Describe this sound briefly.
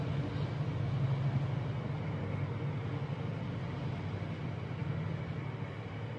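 Class 70 diesel-electric freight locomotive's V16 engine running and fading away as it pulls on, while a rake of tank wagons rolls past.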